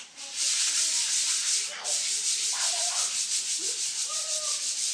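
Soft grass broom sweeping a polished floor: quick repeated brushing strokes with a hiss, starting about half a second in, with a brief pause near two seconds.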